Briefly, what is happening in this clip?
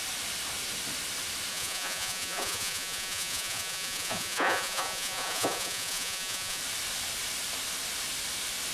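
Irregular clinks and knocks of metal food cans being handled, pulled off pantry shelves and set down on a wood floor, a few of them much louder, over a steady hiss.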